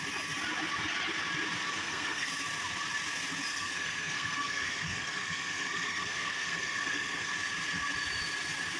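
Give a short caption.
Sawmill band saw and log carriage running.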